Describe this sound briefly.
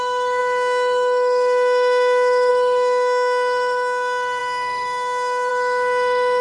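Federal Signal Eclipse 8 outdoor warning siren sounding a steady alert tone on one unchanging pitch.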